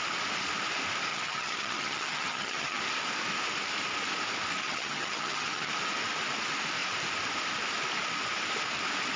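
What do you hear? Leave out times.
Rushing water of a rocky stream and its small waterfalls, a steady even noise with a thin steady high tone over it.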